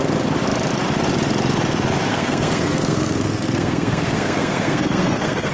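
Many small motorcycle and scooter engines running and pulling away together in a dense, steady mass of engine noise.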